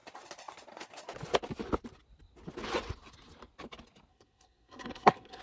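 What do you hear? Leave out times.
Unboxing sounds: plastic shrink-wrap tearing and crinkling, a cardboard sleeve sliding off a box, and the box and its insert being handled, in irregular rustles with light clicks and knocks and a few short pauses.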